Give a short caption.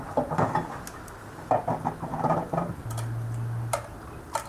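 Hard-boiled egg being cracked and peeled by hand: small, sharp clicks and crackles of eggshell.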